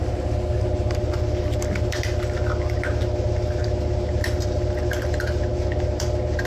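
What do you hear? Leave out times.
Collie puppies crunching and chewing hard dry puppy kibble and knocking it about a stainless steel bowl, many small crunches and clicks in an irregular stream. A steady low hum runs underneath.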